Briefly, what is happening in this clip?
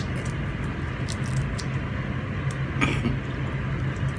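Small clicks and crackles of cooked prawn shells being peeled by hand, with the mouth sounds of eating, over a steady low hum.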